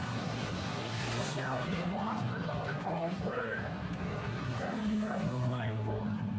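Hobby stock race car engines running steadily at low speed on a cool-down lap after the checkered flag. Voices call over them through the middle.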